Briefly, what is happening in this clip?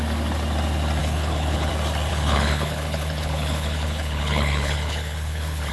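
Komatsu D20A crawler bulldozer's diesel engine running steadily under load as it pushes dirt with its blade, with occasional knocks.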